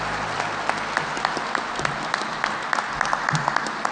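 Sparse applause: sharp hand claps start about a second in, coming about three a second, over faint scattered clapping.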